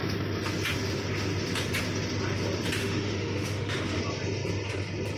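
Hoover Dynamic Next tumble dryer running with a load of clothes: a steady motor hum under the rush of the turning drum, with a light tap about once a second.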